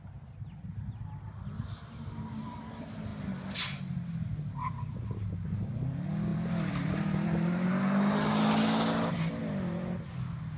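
Subaru Impreza WRX STI's turbocharged flat-four revving up and down as the car is driven hard through tight turns, with tyres squealing. The engine note climbs to its loudest just past the middle, then falls away near the end.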